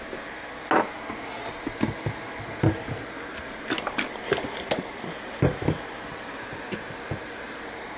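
Kitchen items handled on a counter: a scattered series of sharp knocks and clinks of dishes and a bottle, the loudest about half a second in and again about five seconds in.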